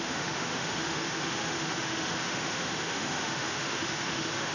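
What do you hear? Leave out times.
Steady cabin noise of a jet airliner on approach: the even rush of engines and airflow heard from a window seat, unchanging in level.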